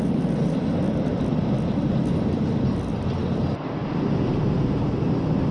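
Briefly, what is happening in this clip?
Onion grading line running: conveyor belts and their electric gear motors keep up a steady mechanical rumble as onions tumble along the belts and pour off the store elevator onto the heap. The sound shifts abruptly a few times.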